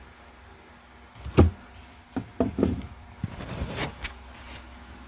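Aluminum castings being handled on a shelf: one sharp knock about a second in, then several lighter knocks and a brief scraping rustle as pieces are set down and picked up.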